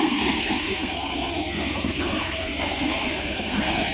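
Paddy thresher running steadily: a continuous rushing whir from the threshing drum over a faint low hum.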